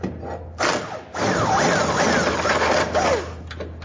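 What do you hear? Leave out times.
Cordless impact wrench with a 21 mm socket hammering at a subframe bolt to break it loose and spin it out.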